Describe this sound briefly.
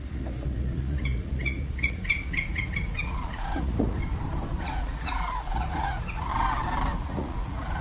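A chorus of many birds calling: rapid runs of short high notes mixed with lower calls, over a steady low rumble.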